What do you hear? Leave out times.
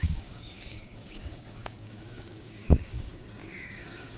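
Birds calling faintly here and there.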